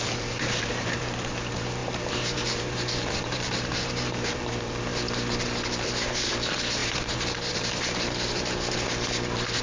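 Alvin Draft/Matic 0.5 mm mechanical pencil writing on spiral-notebook paper: continuous scratchy strokes, smooth but not quite smooth, with a little 'sh-sh-sh-sh' to them. A steady low electrical hum runs underneath.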